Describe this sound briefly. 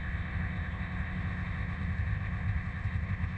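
Motorcycle running at a steady cruising speed, mixed with heavy wind rumble on the bike-mounted camera's microphone. Its level barely changes.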